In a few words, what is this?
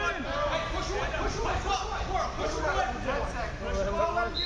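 shoe squeaks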